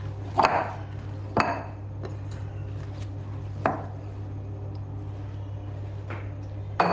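Risen yeast dough being kneaded and knocked back by hand in a glass mixing bowl, then turned out onto the worktop: five dull thuds and knocks of dough and bowl, over a steady low hum.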